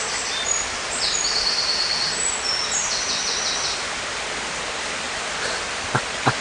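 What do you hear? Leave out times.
Small woodland burn running steadily.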